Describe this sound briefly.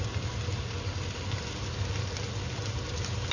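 Chicken livers, garlic and onions sizzling in a pot on a gas hob, with a spatula stirring and scraping and a steady low hum underneath. A few short knocks.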